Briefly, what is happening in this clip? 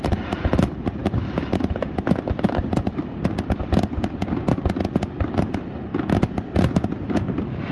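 Fireworks finale.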